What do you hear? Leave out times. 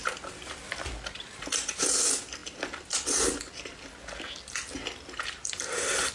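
A person slurping up mouthfuls of spicy noodles eaten with chopsticks, close to the microphone.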